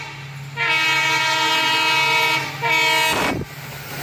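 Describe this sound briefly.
Jan Shatabdi Express passenger train sounding its multi-tone horn in several long blasts with short breaks as it approaches, getting louder.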